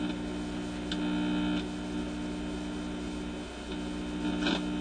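Mains hum from the Admiral suitcase record player's speaker, picked up at the amplifier input as fingers touch the tone-arm cartridge leads. The hum grows louder twice, about a second in and near the end, each time with a small click as contact is made. It is the sign that the amplifier is working.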